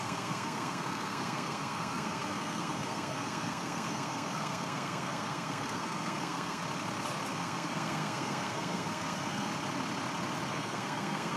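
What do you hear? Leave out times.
Fire engine's diesel engine idling steadily, an even, unchanging drone.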